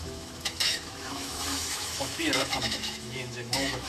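Metal tongs stirring chicken in sizzling masala in an aluminium pot, clinking against the pot's side several times.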